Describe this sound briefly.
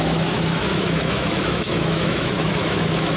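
A steady low mechanical hum under a constant hiss, with a few faint clicks.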